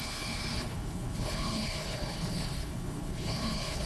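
A smartphone's vibration motor buzzing on a wooden tabletop. It runs in repeated pulses of about a second and a half, with short pauses between them. This is a vibration test, and the motor is working correctly.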